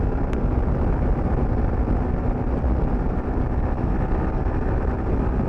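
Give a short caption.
Royal Enfield Himalayan 450's 452 cc single-cylinder engine accelerating hard through the gears at highway speed, heard from the rider's seat.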